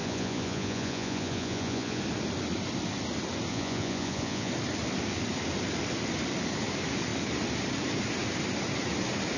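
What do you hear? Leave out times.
River rapids rushing over rock slabs.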